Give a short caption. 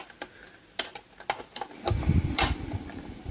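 Light clicks and taps of an all-metal diecast toy truck being handled as its tractor unit is worked free of the trailer coupling.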